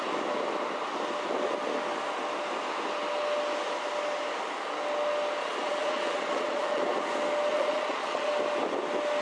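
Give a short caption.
EP1M electric locomotive moving slowly.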